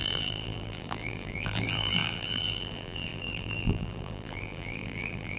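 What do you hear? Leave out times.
Outdoor wildlife calling: short chirps repeated in quick runs of about four, over a steady high-pitched call, with footsteps on the trail.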